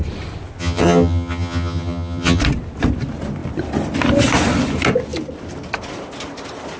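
Pakistani high flyer pigeons cooing. A loud knock comes about a second in, and a few lighter knocks and clicks follow.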